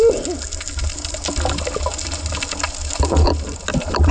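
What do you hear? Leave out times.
Underwater rumble and gurgling of water moving around the camera, with knocks and scrapes as a speared fish is handled on the spear shaft.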